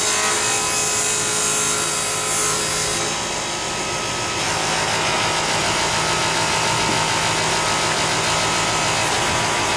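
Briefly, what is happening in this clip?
Table saw running and ripping a thin strip of wood.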